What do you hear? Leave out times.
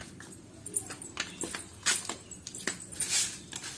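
Handleless bundle broom sweeping a concrete yard.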